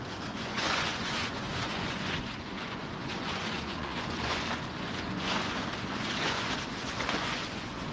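Walking footsteps with a rustling crunch, about one step a second.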